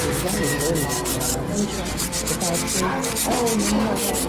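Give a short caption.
Hand nail file rasping across a long acrylic stiletto nail in quick, even back-and-forth strokes, broken by a few short pauses as the nail is shaped.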